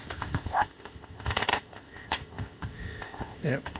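Irregular hard-plastic clicks and taps as an action figure is pressed onto the short foot pegs of a plastic toy tank and worked on and off them by hand.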